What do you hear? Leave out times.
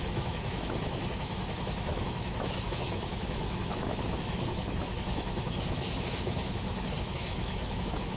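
A passenger train running along the track, heard from inside a moving coach: a steady rumble of wheels on rails with a few short clacks scattered through it.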